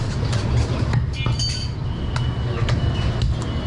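A heavy butcher's knife chopping goat meat on a wooden log chopping block: about five sharp chops, unevenly spaced, over a steady low hum.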